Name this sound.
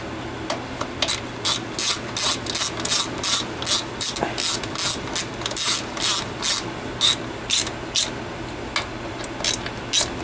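ratchet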